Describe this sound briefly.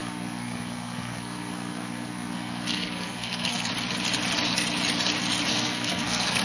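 Model railway train running on the layout.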